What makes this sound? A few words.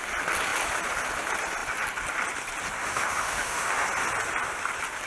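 skis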